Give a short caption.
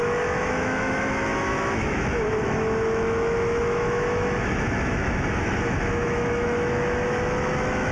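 Audi TT RS Plus's turbocharged five-cylinder engine running hard at speed.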